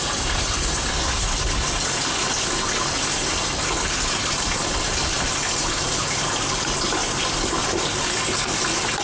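Steady rushing background noise, with a few faint small clicks as the camera and its mounting screw are handled.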